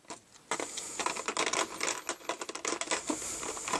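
Clear plastic blister tray from an action-figure package crackling and clicking as it is handled. A quick, uneven run of sharp clicks starts just under a second in.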